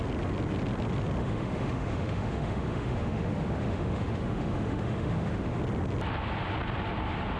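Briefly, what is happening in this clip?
Heavy wind and road rush at highway speed on a 1991 Kawasaki Voyager touring motorcycle, with little engine note showing through.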